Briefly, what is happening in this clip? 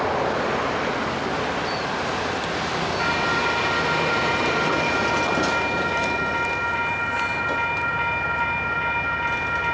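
Two DXB-class diesel-electric locomotives working hard up a steep grade, a steady engine rumble that slowly grows louder as the train approaches.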